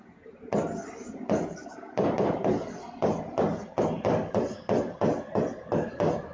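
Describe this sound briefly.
Writing on a board.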